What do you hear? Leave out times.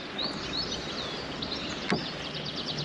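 Wild birds chirping and singing over a steady outdoor hiss.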